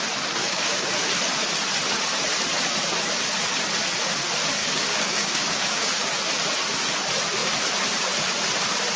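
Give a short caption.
Small waterfall cascading over rocks: a steady rushing hiss of falling water.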